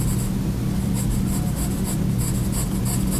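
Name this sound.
colored pencil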